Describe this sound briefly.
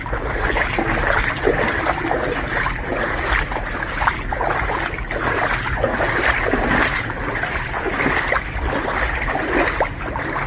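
Footsteps wading through floodwater in a street: water sloshing and swishing around the legs with each stride, in an irregular repeating rhythm.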